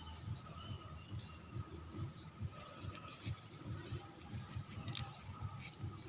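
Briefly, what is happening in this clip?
Steady high-pitched chirring of insects, with faint bird chirps now and then and a low rumble underneath.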